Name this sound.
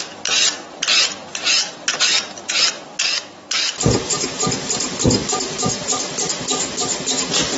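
potato slicer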